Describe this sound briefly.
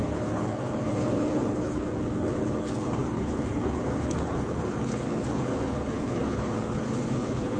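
Double-arm sigma blade mixer running, its 75 HP electric motor and gear reducer driving the blades through a thick paste. A steady, loud machine hum at a constant pitch.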